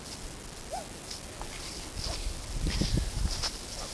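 Scattered knocks and crunches, thickest in the second half, over a low rumble on the microphone.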